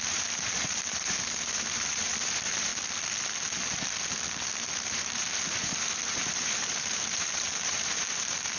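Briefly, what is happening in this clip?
Heavy rain falling steadily, a dense hiss, with the low rolling of LHB passenger coaches passing on the track beneath it.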